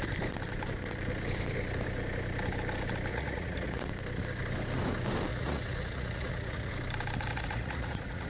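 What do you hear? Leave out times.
Diesel engine of a 2012 John Deere 35D mini excavator idling steadily, with occasional light clicks and knocks.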